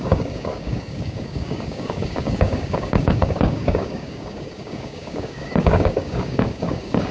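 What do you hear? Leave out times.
Aerial fireworks shells bursting in an irregular series of sharp bangs, some coming in quick clusters of several reports.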